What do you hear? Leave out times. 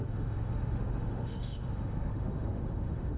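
Road traffic of passing motorcycles and scooters, their engines rising and falling in pitch over a steady low rumble.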